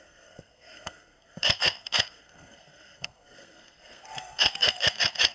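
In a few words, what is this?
airsoft gun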